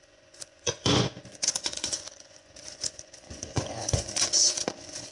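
Clear plastic shrink-wrap being torn and crinkled off a smartphone box: a run of sharp crackles and rustles starting about a second in.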